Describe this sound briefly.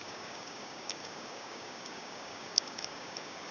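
Small plastic clicks from the layers of a 15 mm Maru Nano 3x3 cube being turned between fingertips: a few scattered sharp ticks.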